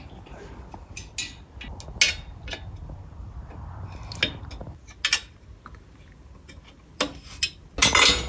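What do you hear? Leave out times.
Metal clutch parts clinking and knocking as they are handled on the engine's flywheel.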